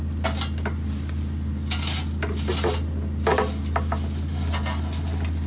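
Scattered metallic clinks and knocks, loudest about three and a half seconds in, as a Fordson Major's cast sump is lowered away from the engine on a trolley jack and timber packing, over a steady low hum.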